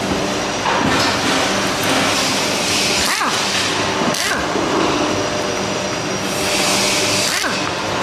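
Screwdriver turning out the screws of a power sander's plastic handle housing, making scraping, grinding sounds from about half a second in, over a steady background hum.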